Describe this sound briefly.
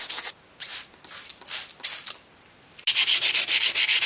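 Wet sanding of a metal lighter body with fine 1000/2000-grit sandpaper on a flat backing.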